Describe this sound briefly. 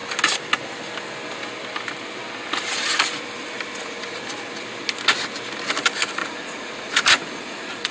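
Plastic snap clips of a Toshiba Satellite C650 laptop's screen bezel clicking loose as the bezel is peeled off by hand: about a dozen sharp, irregular clicks.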